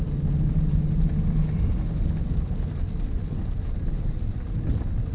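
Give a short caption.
Range Rover Sport driving slowly on a gravel road, heard from inside the cabin: a steady low rumble of engine and tyres on gravel.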